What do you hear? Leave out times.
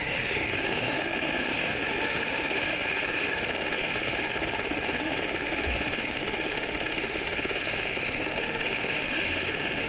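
UH-60 Black Hawk helicopter's twin turbine engines and rotors, first heard inside the cabin with the door open.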